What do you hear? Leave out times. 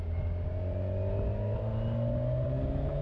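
Kawasaki Ninja 1000SX's inline-four engine pulling away and accelerating, its pitch climbing and falling with the throttle and gears.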